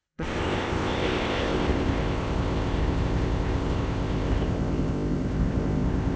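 After half a second of silence, a KTM Duke 250 motorcycle is heard riding at speed: steady wind rush on the microphone over the engine's even drone.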